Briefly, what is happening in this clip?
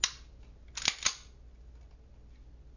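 Sharp metal clicks and clacks from the action of a SIG Sauer P229 pistol being worked by hand. There are about seven in all.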